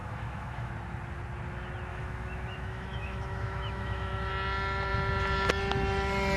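Brand-new O.S. 55 AX two-stroke glow engine with a Pitts muffler, on a radio-control model airplane in flight during its break-in, running at a steady high pitch. It grows louder over the last few seconds as the plane approaches, with wind rumble underneath and a single sharp click about two-thirds through.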